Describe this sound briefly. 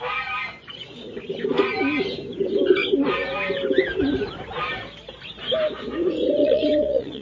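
Domestic pigeons cooing over and over in low rising-and-falling calls while they feed, mixed with quick pecking clicks as they pick up corn.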